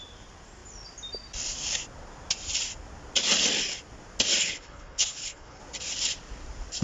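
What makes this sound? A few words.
sand scraping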